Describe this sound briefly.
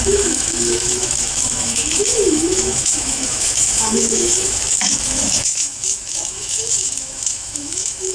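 Kefta-stuffed flatbread cooking in a nonstick frying pan.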